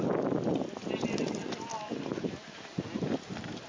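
A horse galloping on grass, its hoofbeats heard under people talking nearby; the talk is loudest in the first second and then drops away.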